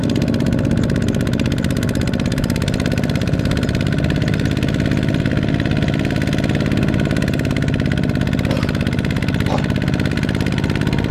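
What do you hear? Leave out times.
Single-cylinder diesel engine of a Kubota RT155 walking tractor running steadily under load as it pulls a trailer of rice sacks through mud.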